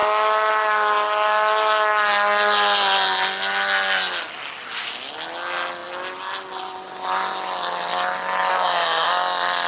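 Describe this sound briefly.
Large RC aerobatic airplane's engine and propeller running hard through manoeuvres, pitch rising and falling with the throttle.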